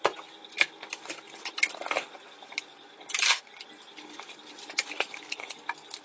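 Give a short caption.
Packaging of a soundbar being handled and opened: scattered clicks, taps and knocks with short bursts of rustling.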